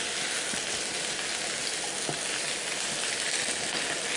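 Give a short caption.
Meatballs frying in olive oil in a skillet: a steady sizzle, with a few faint ticks.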